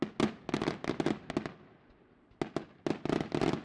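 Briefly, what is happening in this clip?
Daytime fireworks.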